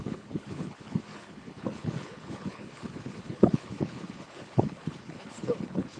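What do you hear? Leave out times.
Wind buffeting the microphone and water splashing along the hull of a 22-foot Chrysler sailboat under way, in irregular gusts.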